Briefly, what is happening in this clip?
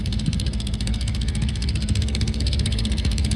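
A pulling garden tractor's engine running hard under load as it drags a weight-transfer sled down the track, holding a steady note and growing steadily louder as it comes closer.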